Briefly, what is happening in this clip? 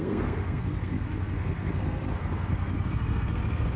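2018 Honda Africa Twin's parallel-twin engine idling.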